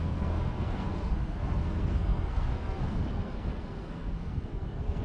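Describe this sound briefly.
Wind buffeting the microphone over lapping water.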